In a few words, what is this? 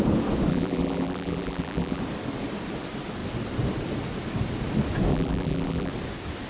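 thunderstorm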